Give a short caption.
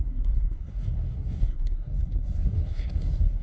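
Steady low rumble of a car driving along a road, heard from inside the cabin, with a few faint ticks.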